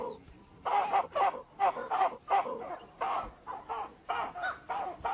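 Olive baboons giving rapid, harsh alarm calls, several a second and overlapping from more than one animal, the troop's outcry at a leopard.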